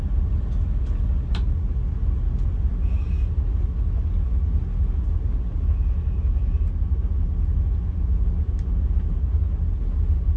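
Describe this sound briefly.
Twin MerCruiser 7.4-litre V8 inboard engines running steadily at low manoeuvring speed, a deep, even rumble, with a few faint clicks.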